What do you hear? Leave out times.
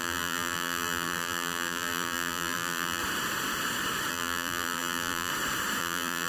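Hot air rework gun blowing a steady hiss of air while reflowing solder on a metal standoff on a circuit board.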